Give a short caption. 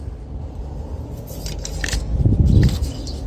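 Hand work with tools and small metal parts: scattered clicks, scrapes and light knocks, with a few low thumps.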